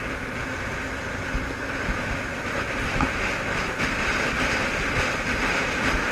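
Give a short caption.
Wind buffeting a helmet-mounted microphone over the steady running of a Honda CBF500's parallel-twin engine, ridden at town speed.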